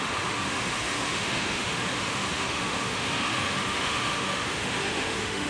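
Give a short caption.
Woodmaster WM-1500A2 two-spindle CNC wood lathe running and cutting two wooden blanks at once: a loud, steady machine noise with the hiss of the tools shaving wood, and faint steady tones that come and go.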